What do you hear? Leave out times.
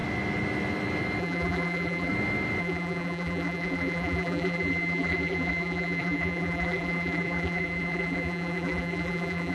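Aircraft engine running steadily in flight, a constant rush of engine noise with a steady high whine over it.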